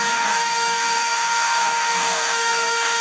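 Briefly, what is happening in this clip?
Spindle motor of a small desktop CNC router running at speed with a steady high whine. Underneath it, the axis stepper motors whirr, rising and falling in pitch as the head moves.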